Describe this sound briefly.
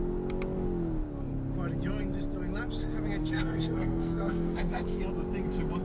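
Skoda Octavia RS 245's turbocharged four-cylinder engine pulling hard on track, heard from inside the cabin over a low road rumble.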